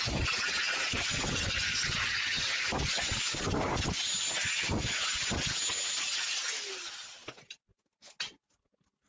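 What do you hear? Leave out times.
Angle grinder cutting through steel square tube.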